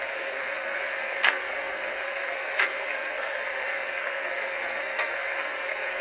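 Class 108 diesel multiple unit engine idle from an N gauge model's DCC sound decoder, played through its tiny onboard speaker: a steady, thin hum with little bass. Three short sharp clicks sound over it.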